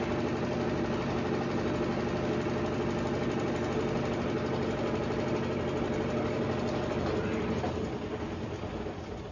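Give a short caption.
Consul CWS12 12 kg washing machine running with a steady motor hum.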